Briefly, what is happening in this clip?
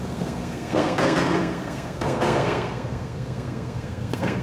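Commercial kitchen sounds: a few short clatters and knocks of stainless-steel trays and utensils over a steady hum of kitchen equipment.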